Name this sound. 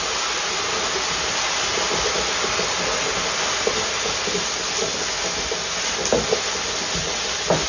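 spatula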